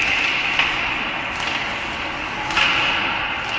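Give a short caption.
Ice hockey play in an arena: sharp clacks of sticks hitting the puck, about six of them.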